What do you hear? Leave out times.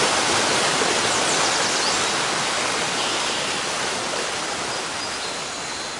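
Steady rushing roar of a tall waterfall's falling water.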